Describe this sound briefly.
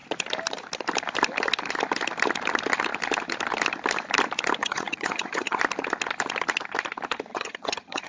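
Guests applauding.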